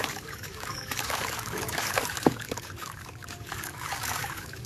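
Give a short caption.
A crumbly sand-cement chunk being crushed by hand, gritty crackles and crunches with the loose grit trickling and splashing into a tub of water.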